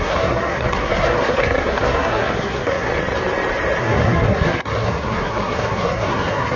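A vehicle's engine running with a steady rushing noise, swelling about four seconds in, then an abrupt break about four and a half seconds in.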